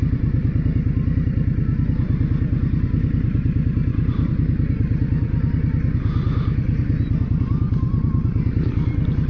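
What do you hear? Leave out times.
Indian Scout Bobber's V-twin engine running while under way on a ride.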